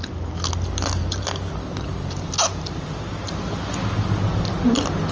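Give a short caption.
Close-miked eating of a spicy Thai seafood salad.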